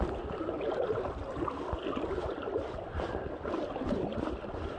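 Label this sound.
river water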